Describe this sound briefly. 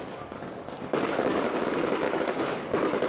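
Aerial firework shells bursting. A few separate bangs come first.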